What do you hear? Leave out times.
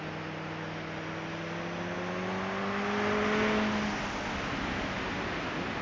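Sport bike engine heard from the rider's position, its pitch rising and falling again and again as the throttle is opened and eased off through the curves, with wind noise over the microphone.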